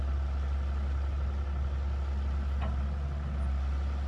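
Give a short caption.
John Deere 7400 tractor's six-cylinder diesel engine running steadily while working the front loader hydraulics as the bucket lifts.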